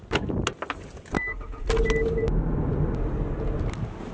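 Clicks and knocks of a door and keys, a few short high beeps from a car, then a car engine starting about one and a half seconds in and running with a steady low rumble.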